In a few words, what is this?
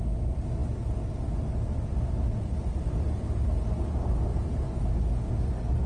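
rumble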